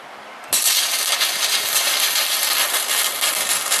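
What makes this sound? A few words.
welder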